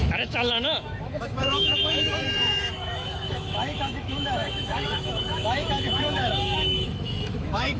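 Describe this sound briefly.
Several people talking and calling out over a steady low rumble.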